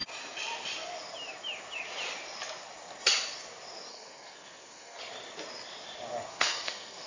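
Rural outdoor ambience: a steady high insect buzz with a few short bird chirps. It is broken twice by a sharp clack, the loudest sounds, about three and a half and nearly six and a half seconds in.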